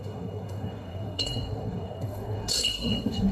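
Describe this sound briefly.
Glass jar clinking as it is handled and its lid worked. There are a few clinks, and the loudest.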